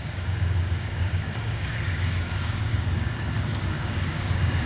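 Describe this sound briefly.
Freight train diesel locomotives approaching and passing close by.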